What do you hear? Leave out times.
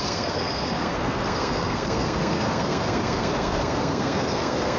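Ocean surf breaking and washing up a sandy beach: a loud, steady rush of waves and foam.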